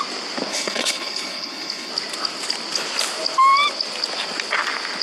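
Two short, slightly rising coo calls from a long-tailed macaque, one at the start and a longer one past the middle, over a steady high insect drone, with a sharp click about a second in.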